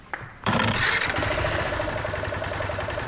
Sound effects > Other mechanisms, engines, machines
MOTO FACTOR 2
Motorcycle Sounds recorded with rode wireless go, mic sticked on to the motorcycle.
150cc, engine, moto, motorcycle, ride, yamaha